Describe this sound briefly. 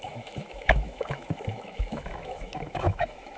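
Water heard through a submerged camera: muffled sloshing and bubbling with irregular low thumps and knocks.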